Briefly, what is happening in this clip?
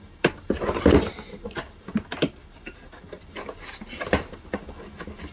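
Irregular plastic clicks, knocks and rustles as a Tefal steam generator iron is handled and set down, with a couple of short pauses.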